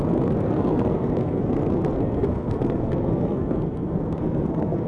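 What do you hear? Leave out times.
Heavy wind rush on the microphone of a motorcycle-mounted camera, mixed with the drone of a Honda CBR1100XX Super Blackbird's inline-four engine at a steady cruising speed.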